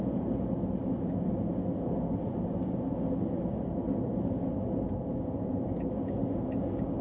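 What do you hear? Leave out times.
Car interior noise at motorway cruising speed: a steady rumble of engine and tyres on the road.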